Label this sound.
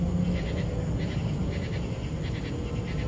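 insects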